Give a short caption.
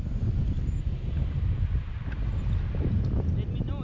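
Wind buffeting the camera microphone as a tandem paraglider flies, a loud, uneven low rumble.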